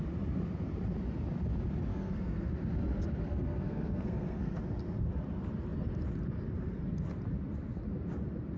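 Steady low rumble of road traffic, a white passenger van driving away and distant cars, with a few faint light clicks.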